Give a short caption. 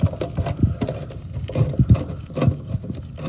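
Screwdriver working a screw on the sheet-metal bracket at the gas valve of an Intertherm mobile home furnace: irregular small metal clicks, taps and scrapes.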